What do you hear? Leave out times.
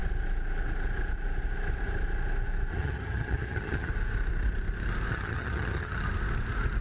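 Go-kart engine running at speed, heard from on board the kart, its pitch drifting up and down a little with the revs.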